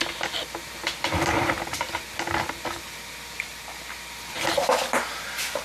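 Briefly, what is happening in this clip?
Scattered light clicks and metallic rattles of small hardware being handled: knurled thumb screws being threaded onto the 3D printer bed's spring-loaded levelling screws.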